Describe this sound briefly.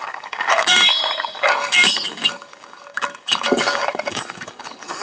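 Ice cubes sliding out of one stainless steel bowl and dropping into another, clinking.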